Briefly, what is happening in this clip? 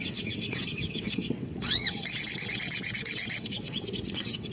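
Olive-backed sunbird (sogon) singing: a run of high, sharp chirps and short twittering phrases.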